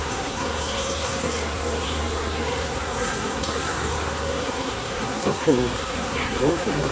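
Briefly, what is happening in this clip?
Honeybee swarm humming steadily and faintly around the entrance of a new hive as the bees walk in after their queen, a calm, unagitated hum. A few short high chirps come and go over it.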